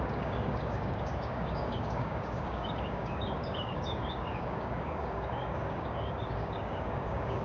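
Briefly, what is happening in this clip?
Steady hum of road traffic, with birds chirping and singing over it throughout.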